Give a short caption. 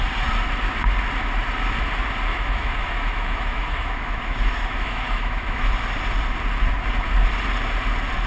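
Motorcycle ridden along a gravel road, heard from a bike-mounted camera: wind rushing over the microphone with a low rumble from the bike and tyres.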